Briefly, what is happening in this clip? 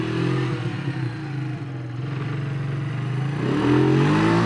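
ATV engine revving while the quad is ridden.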